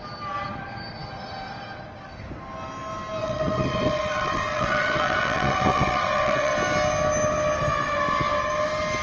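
Freight cars' steel wheels squealing against the rails as they roll slowly on curved track, several high tones held and wavering, over the rumble and knocking of the cars. The squeal grows much louder about three and a half seconds in.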